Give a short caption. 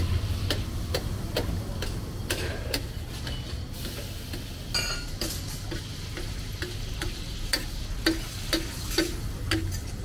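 Mutton liver (kaleji) sizzling as it fries on a tawa, with a metal spatula clinking and scraping against the griddle as it is stirred.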